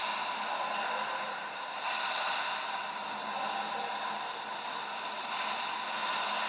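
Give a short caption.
Ice hockey rink ambience.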